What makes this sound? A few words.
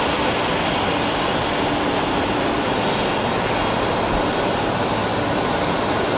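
jet aircraft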